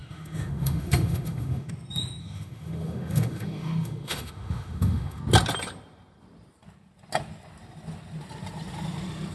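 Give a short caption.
Metal clicks, clinks and knocks of hand tools and engine parts being handled while a Honda CD70 engine is stripped from its frame, with several sharp knocks.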